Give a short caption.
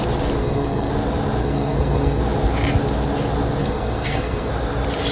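Plastic water bottle being handled.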